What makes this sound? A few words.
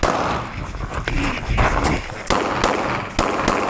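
gunshots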